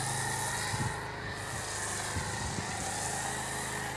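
Pressure washer running with a foam cannon, spraying soap foam onto a car: a steady hiss of spray over the washer's motor hum. The hiss briefly drops off about a second in.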